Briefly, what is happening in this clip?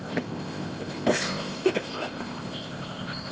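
A punched sheet of continuous computer paper being handled: a few sharp crackles and knocks.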